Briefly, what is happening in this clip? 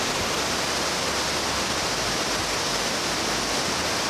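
Steady rushing noise of water pouring over a large waterfall, even and unbroken.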